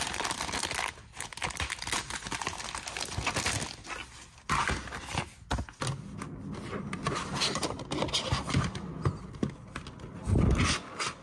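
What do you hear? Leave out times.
Thin clear plastic bag crinkling and rustling as hands open it and pull it apart.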